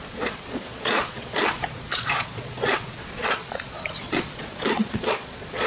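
A person chewing thick potato chips with her mouth close to the microphone, making irregular crisp crunches about twice a second.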